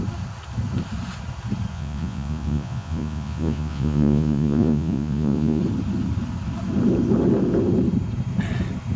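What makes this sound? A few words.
wind noise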